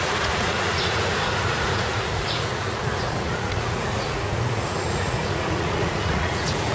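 Steady outdoor background hiss with a few faint short ticks scattered through it.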